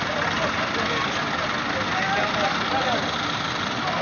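Diesel engines of mobile hydraulic cranes running steadily while holding a lifted load, with voices in the background.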